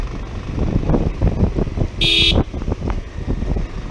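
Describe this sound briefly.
Pulsar 150 motorcycle on the move.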